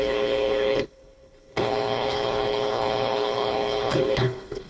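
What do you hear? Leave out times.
60-cycle mains hum from the single-coil pickups of a Donner DST-1S electric guitar, amplified through its combo amp's distortion channel.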